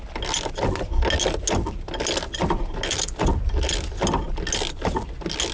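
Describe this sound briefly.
Hand ratchet clicking in a steady, quick run of sharp clicks as it backs out a seat belt's upper anchor bolt.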